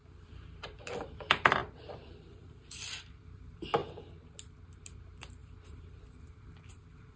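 A handful of light clicks and taps, as of small hard objects being handled, bunched in the first two seconds, with a short rustle about three seconds in and another click about four seconds in, over a faint steady hum.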